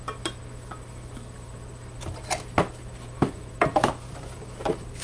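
Light handling noises of a stainless steel tumbler being slipped back into its little bag: scattered small clicks and knocks, most of them in the middle, with a rustle of the bag starting near the end.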